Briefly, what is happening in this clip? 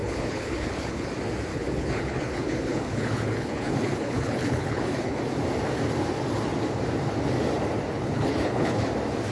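JR East E233-3000 and E231-1000 series electric trains, coupled into one long train, running past without stopping: a steady, loud rumble of wheels on rail and running gear that lasts the whole time.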